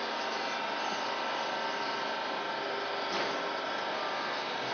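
Steady machinery noise from a running hydraulic book casing-in press, with a few steady hum tones and a single sharp click about three seconds in.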